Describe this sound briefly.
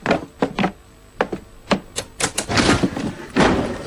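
A low rumble with scattered knocks and thuds.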